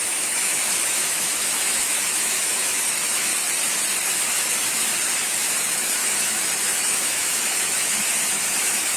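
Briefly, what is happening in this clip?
Water rushing and splashing over rock ledges of a waterfall: a loud, steady hiss that does not change.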